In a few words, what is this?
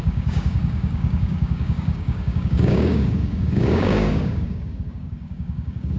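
scooter exhaust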